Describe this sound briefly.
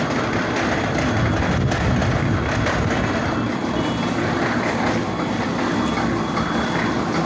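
Brick-making machine running, with a continuous mechanical clatter and rumble.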